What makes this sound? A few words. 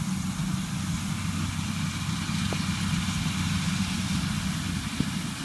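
combine harvester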